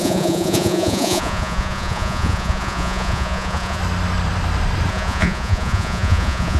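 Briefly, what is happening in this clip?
Three sounds in turn, split by hard cuts. First a quadcopter drone's propeller whine shifts up and down in pitch over wind noise.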